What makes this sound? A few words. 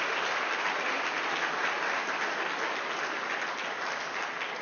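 applause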